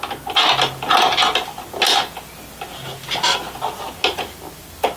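Small metal and plastic clicks and rattles as a sewing machine's hook is fitted back into its housing behind the hook door, with the loudest click about two seconds in.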